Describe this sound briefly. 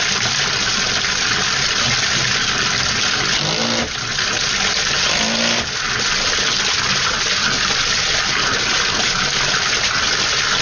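Laundry tub faucet running full into a utility sink with its drain plugged, filling the sink to flush-test the freshly snaked drain line.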